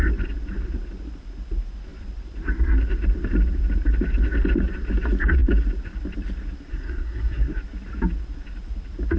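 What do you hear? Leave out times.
Close handling noise of a match angler working a carbon fishing pole and his tackle on the seat box: rustling, bumps and a low rumble on the microphone, with several sharp knocks.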